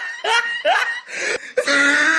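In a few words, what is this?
laughter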